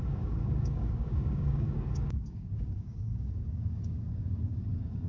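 Road noise inside a moving car: a steady low rumble. About two seconds in, the lighter hiss above it drops away suddenly and the rumble goes on.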